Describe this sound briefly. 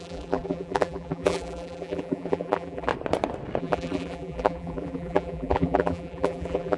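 Many fireworks going off at once at different distances: a near-constant stream of overlapping bangs and crackles.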